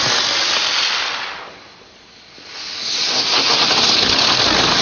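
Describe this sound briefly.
Helicopter-type spinning firework (Lesli Night Navigator 'fire bird') whirling and hissing as it spins up and climbs, in two long runs.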